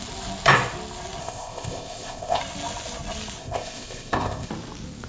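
Stir-fry vegetables sizzling in a very hot non-stick frying pan as they are tossed and stirred, with a few sharp scraping or tossing sounds. The sizzle gets quieter toward the end.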